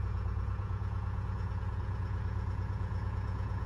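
Detroit Diesel two-stroke diesel engine in a 1976 International Loadstar fire truck idling steadily, left running to build up air pressure for the air brakes.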